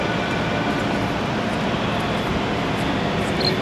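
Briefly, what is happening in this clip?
Steady low rumble and hum of cruise-ship machinery (engines and ventilation) in port.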